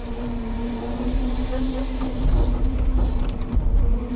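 Scania timber truck's engine and Loglift crane hydraulics running while pulpwood is loaded: a steady whine over a low rumble, with a few knocks about three to four seconds in.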